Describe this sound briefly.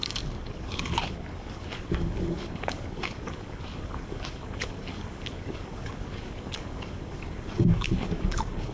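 A person biting and chewing a crispy fried breaded chicken nugget close to a microphone: faint, irregular crunches and crackles of the breading.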